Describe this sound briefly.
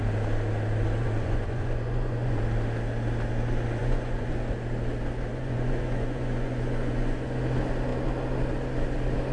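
Honda GL1800 Gold Wing's flat-six engine running steadily at cruising speed under a rush of wind noise.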